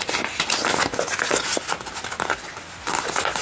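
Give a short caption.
A small cardboard blind box being opened by hand and its printed card unfolded: irregular rustling, crinkling and small clicks of card and paper, in two busy spells.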